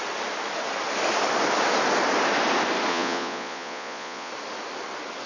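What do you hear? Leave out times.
Small ocean waves breaking and washing up a sandy beach: a steady hiss of surf that swells louder with each breaking wave.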